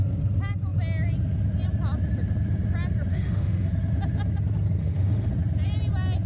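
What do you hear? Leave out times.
Harley-Davidson V-twin motorcycle engine running steadily and loudly under way. Short wavering higher-pitched sounds come and go above it.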